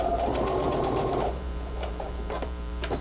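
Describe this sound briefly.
Brother sewing machine stitching a straight seam in three short runs with brief pauses, the last run slower and lower in pitch, ending in a back stitch to lock the seam.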